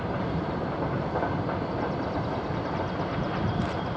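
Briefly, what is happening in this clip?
Heavy freight train on a mountain grade, hauled and pushed by ВЛ11М electric locomotives: a steady running noise of the wagons rolling on the rails, with a faint clickety-clack.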